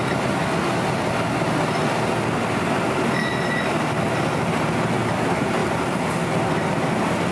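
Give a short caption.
Vibratory bowl finisher running, its load of steel shot media and aluminum parts churning in a soapy compound to deburr them: a steady, dense metallic rattling hiss, with a couple of brief faint rings.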